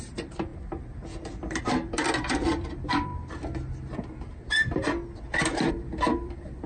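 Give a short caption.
Clicks, taps and knocks of toys being handled in a cardboard box: a metal first-aid-kit tin's latch and hinged lid, and a plastic toy ambulance.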